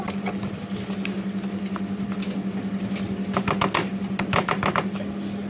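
Dough being kneaded by hand in a stainless steel bowl: soft patting and squishing, with a quick run of sharp knocks against the metal bowl about three to four and a half seconds in. A steady low hum runs underneath.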